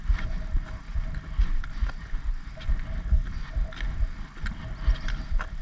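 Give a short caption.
Walking on a tarmac lane with a trekking pole: wind rumbling on the microphone, with steady footsteps and the pole's tip clicking irregularly on the tarmac.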